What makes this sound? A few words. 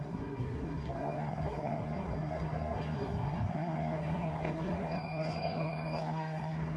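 ball machine motor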